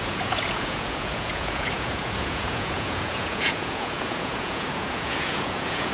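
Steady outdoor ambience of wind and small waves lapping at the edge of a lake, with a brief sharp click about three and a half seconds in.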